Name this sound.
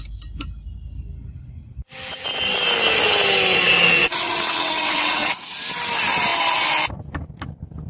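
angle grinder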